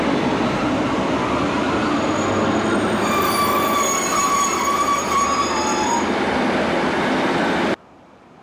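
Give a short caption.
Northern Class 156 diesel multiple unit running into the platform close by.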